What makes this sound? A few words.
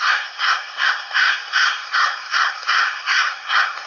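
model steam locomotive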